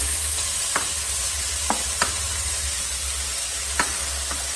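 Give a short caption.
Marinated mutton and onions hitting hot mustard oil in a pressure cooker.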